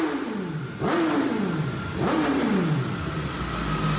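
2017 BMW S1000RR's inline-four engine with an Akrapovic exhaust winding down after a full-throttle dyno pull: the pitch falls, is revved briefly back up twice about a second apart, and settles toward idle near the end.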